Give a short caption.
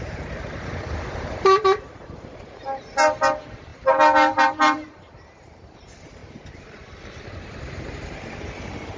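Truck air horns tooting.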